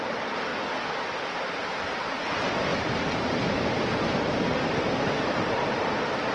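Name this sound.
surf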